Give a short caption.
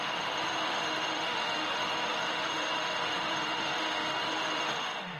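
Metal lathe running while a small metal rod is turned with a carbide insert tool: a steady machine hum with several constant whining tones.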